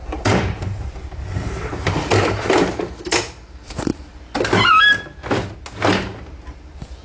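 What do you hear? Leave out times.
Handling noise while a CNY portable embroidery machine is lifted out of its polystyrene foam packing and cardboard box and set down: scattered knocks and thunks.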